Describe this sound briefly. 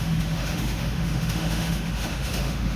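Small metallic clicks of pliers working steel wire.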